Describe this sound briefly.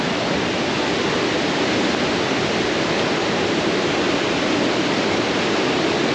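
Waterfall heard close by: a loud, steady, even rush of falling water.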